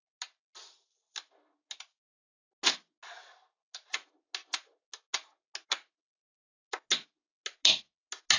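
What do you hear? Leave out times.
Magnetic balls clicking sharply together as blocks of them are snapped onto a larger magnet-ball structure.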